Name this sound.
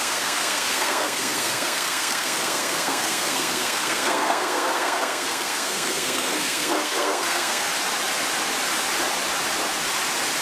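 pressure washer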